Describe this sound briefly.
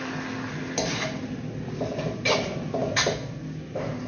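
Water poured into a hot steel wok of stir-fried rice vermicelli and hissing.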